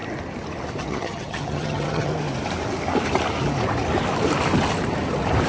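Fast-flowing river water rushing over the rocks along the bank, a steady noise that grows gradually louder. A faint short call is heard about one and a half seconds in.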